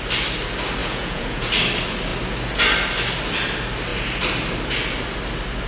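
Rain hissing steadily on a falcon nest box, broken four times by sudden short splashes of wind-driven water blowing in, each about half a second long.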